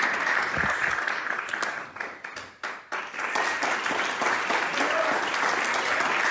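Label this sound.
applause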